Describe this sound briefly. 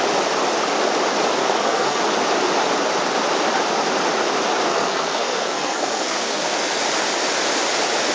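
Steady rush of a mountain creek spilling over rock ledges in a cascading waterfall and white-water rapids.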